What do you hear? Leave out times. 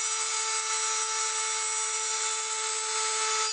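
Dremel rotary tool with a flexible-shaft extension spinning a cutoff wheel.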